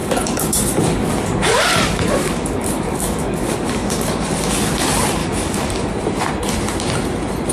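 A zipper pulled in one short stroke about one and a half seconds in, with soft rustling and a few small clicks as items are handled and packed into a suitcase.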